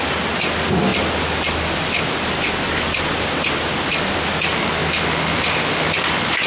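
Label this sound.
ticking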